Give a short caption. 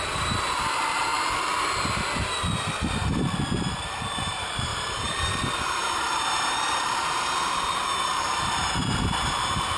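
Corded rotary polisher with a foam pad running against a fibreglass boat hull, a steady whine that wavers in pitch, with irregular low thumps.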